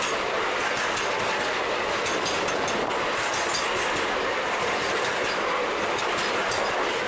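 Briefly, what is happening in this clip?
Container freight wagons rolling past on the adjacent track: a steady rush of wheels on rail, with irregular sharp clacks as the wheels cross the rail joints.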